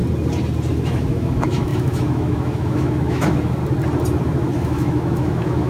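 Elevator doors sliding closed: a low steady hum with a few faint clicks as the door panels travel.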